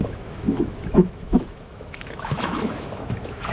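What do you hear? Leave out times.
Water splashing and sloshing around a kayak, with irregular knocks against the hull.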